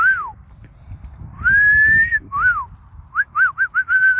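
A person whistling to a strutting tom turkey to get him to gobble: a couple of short up-and-down notes, a long rising note about two seconds in, then a quick run of short notes near the end.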